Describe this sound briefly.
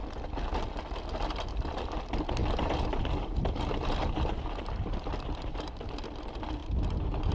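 Mountain bike descending a rough dirt track: tyre rumble and the bike's rattles and knocks over the ground, mixed with wind buffeting the action camera's microphone.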